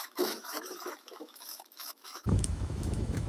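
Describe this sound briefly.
Aluminium foil crinkling and crackling in irregular bursts as a foil packet is folded shut.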